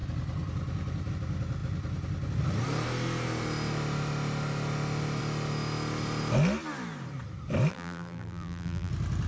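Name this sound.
motorcycle exhaust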